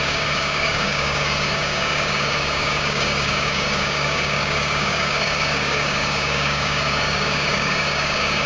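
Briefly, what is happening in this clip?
Large farm tractor's diesel engine running steadily under load while pulling a rotary tiller, heard from inside the closed cab.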